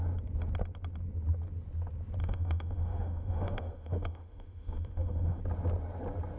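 Mountain bike riding fast down a rough dirt trail, heard from a camera on the rider: a steady low rumble of tyres over the ground and air rushing past the microphone. Sharp clicks and rattles from the bike come in clusters as it hits bumps and roots.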